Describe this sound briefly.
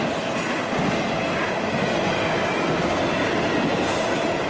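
Double-stack intermodal container cars of a freight train rolling past at close range: a loud, steady rumble of steel wheels on rail with clickety-clack over the rail joints.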